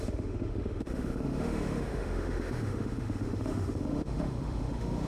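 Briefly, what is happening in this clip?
Yamaha YZ250F four-stroke single-cylinder dirt-bike engine, heard close up from the rider's position.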